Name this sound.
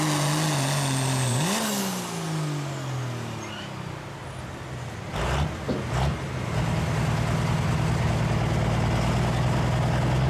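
diesel truck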